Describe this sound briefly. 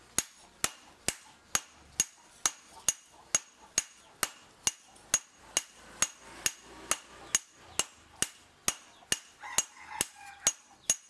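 Hand hammer forging a hot steel billhook blade on a steel anvil.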